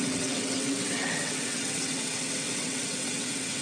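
Shower water running as a steady hiss, with a steady low hum under it that drops slightly in pitch about a second in.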